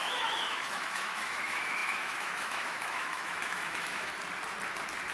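Football spectators clapping after a goal, the applause slowly dying down.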